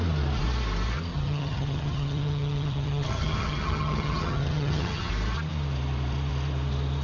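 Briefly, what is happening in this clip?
Swing-blade portable sawmill running: its engine runs steadily with a low hum whose pitch dips and recovers several times.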